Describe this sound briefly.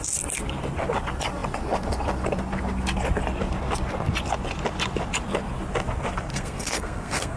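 Close-miked chewing of squid and fresh leafy greens: irregular wet smacks and crunchy clicks from the mouth, picked up by a clip-on microphone held just in front of it.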